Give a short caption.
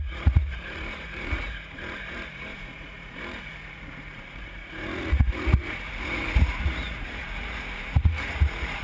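Dirt bike engine running under way on a rough, rocky trail, with many irregular heavy thumps and jolts as the bike crosses bumps and ruts.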